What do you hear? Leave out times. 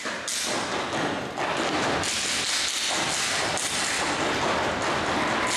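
Step team stepping in unison on a wooden stage: a single stomp echoing in the hall.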